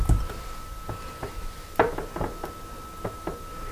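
Silicone spatula stirring a thick, pudding-like cream in a small glass jar, scraping and tapping against the glass in a series of light, irregular knocks. The loudest knock comes about two seconds in.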